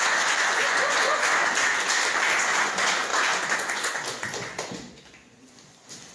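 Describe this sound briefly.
Audience applauding and cheering.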